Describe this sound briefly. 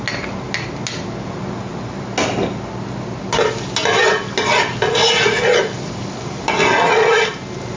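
Minced garlic going into hot oil in a nonstick pot with a few light taps of the spoon.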